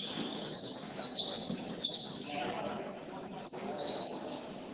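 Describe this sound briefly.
Basketball game in play: sneakers squeaking sharply on the court throughout, with a ball bouncing now and then and players' voices in the background.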